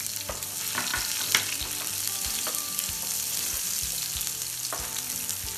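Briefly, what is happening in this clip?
Sliced shallots, garlic and chilies sizzling in hot oil in a non-stick frying pan, with a wooden spatula scraping and tapping the pan as they are stirred.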